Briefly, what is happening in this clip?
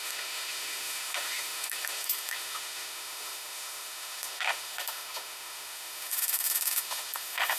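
Scattered sharp clicks and taps from spice containers being opened, shaken and set down while seasoning a salad.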